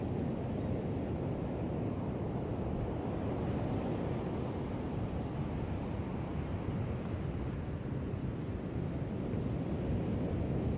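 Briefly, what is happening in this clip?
Wind buffeting the microphone in a steady low rumble, over the wash of ocean surf on the beach.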